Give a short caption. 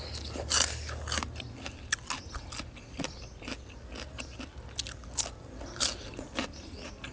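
A person biting and chewing crunchy raw vegetables and fresh herb leaves close to the microphone.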